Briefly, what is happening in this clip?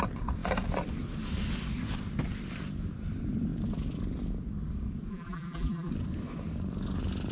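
An orange tabby-and-white cat purring steadily, close up, while being stroked, with brief rustles of a hand rubbing its fur.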